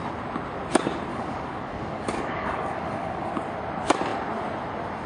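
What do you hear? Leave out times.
A tennis rally.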